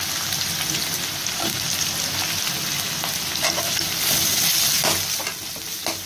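Onions sizzling in hot oil in a kadhai, with a slotted metal spatula stirring them and knocking against the pan several times in the second half, the loudest knock about four and a half seconds in.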